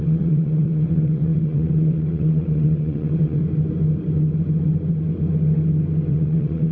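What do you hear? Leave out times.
Embraer EMB 120 Brasilia's twin turboprop engines and propellers heard from inside the passenger cabin on landing approach: a loud, steady low propeller drone with a strong low hum and fainter higher tones above it.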